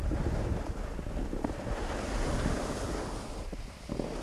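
Wind buffeting the microphone: a loud, steady low rumble with a short dip about four seconds in.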